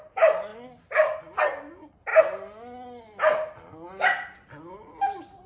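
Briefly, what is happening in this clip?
Australian cattle dog (blue heeler) barking in sharp, repeated barks, with whining and yelps in between. The barks come in runs.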